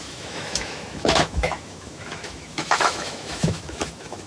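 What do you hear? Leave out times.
Silicone fidget toys being picked up and moved about on a sheet of paper: a string of irregular taps, clicks and knocks.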